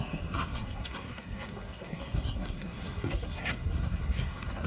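A flock of free-range chickens and other poultry clucking and peeping at feeding time, in short scattered high calls over a low steady rumble.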